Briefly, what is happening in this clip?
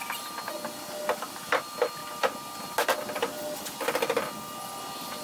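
Scattered light clicks and knocks from a person handling tools on a plywood sheet, over a faint steady hum.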